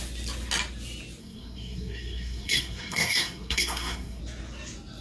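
A metal fork clinking and scraping against a dish while eating: a handful of sharp clicks, bunched together about three seconds in.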